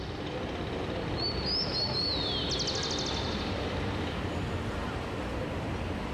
Cra., Suba, Bogotá, Colombia - Soundscape Conjunto Mirador de Suba (balcony)
In the present soudscape that belongs to the balcony of a building, we found -Tonic or Fundamental Sounds-: trafic in morning hours (10:00 a.m.) formed by cars, motorcycles and buses that cross the puddles of the streets; we heard this atmosphere so dark and melancholic that happens when it stops raining it mixes with the repetitive construction sound, and this urban sounds set and the cold wind contrast with the sound signals: the vigorous energy of birdsong and the hits against the ground of metal tools.
Because we are from a perspective a little away of the street, we can find certain sound marks: we perceive voices almost whispered and people behind the balcony, also it's possible to filter someone sweeping.
All this indentifies that we are recording a city soundscape, but from a residential. I consider that in itself, all of the city scape with the construction and the whistles of birds are too a sound mark of the place.
This was recorded with a cellphone.